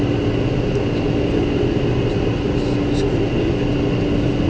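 Steady cockpit noise of a private jet in flight on approach: rushing airflow with a constant low engine hum, heard from inside the cockpit.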